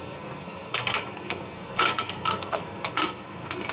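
Pressure cooker lid being closed and twisted into lock by its handle: a string of irregular sharp metal clicks and knocks with a short ring, loudest about halfway through.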